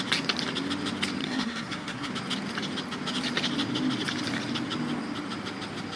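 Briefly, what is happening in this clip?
Dogo Argentino panting while it tugs on a Tether Tug pole toy, with many scattered small clicks and rattles from the play.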